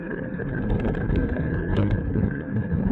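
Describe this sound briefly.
Road bike ridden at race pace, heard through a camera mounted on the bike: a steady rumble of tyres on asphalt and wind on the microphone, with a steady high hum.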